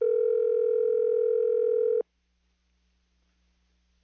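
Telephone ringback tone on an outgoing call: one steady ring about two seconds long that cuts off sharply, while the called phone rings unanswered.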